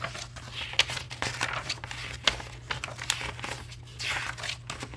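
Paper pages of a thick Baron Fig Metamorphosis notebook rustling as they are turned by hand, with several short sharp flicks of paper.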